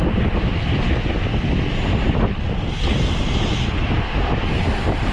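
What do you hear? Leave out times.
Wind rushing over the microphone of a camera on a bicycle at racing speed: a steady, loud rumble with no break.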